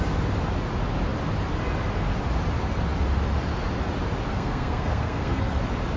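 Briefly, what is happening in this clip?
City traffic noise, a steady rumble and hiss of road vehicles.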